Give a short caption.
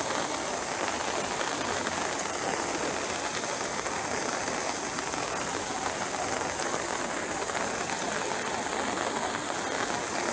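Steady rain falling on a wet cobblestone pavement and its puddles.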